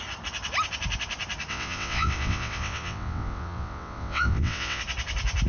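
Wild birds singing: a rapid, steady trill with short rising chirps, over a few low thuds.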